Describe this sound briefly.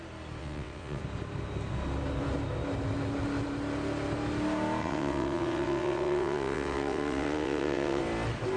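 1966 Ford GT40's V8 racing engine heard from inside the cockpit, pulling hard with its pitch climbing through each gear.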